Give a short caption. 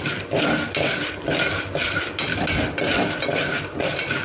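Metal spoon scraping and stirring popcorn kernels in oil inside an aluminium pressure-cooker pot, in quick repeated strokes. The kernels are heating and not yet popping.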